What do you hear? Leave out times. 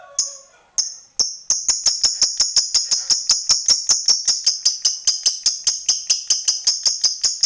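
Lovebird singing its long chattering trill (ngekek): a few scattered high chirps.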